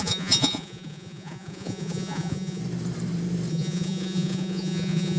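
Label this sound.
vehicle engine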